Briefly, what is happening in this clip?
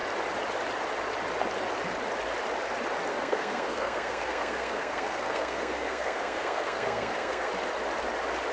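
Shallow stream flowing over a stony bed: a steady rush of running water.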